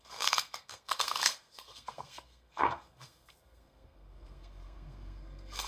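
A deck of tarot cards being riffle-shuffled: a few short crackling runs of cards flicking together, the last one near the end. A low steady rumble comes in about four seconds in.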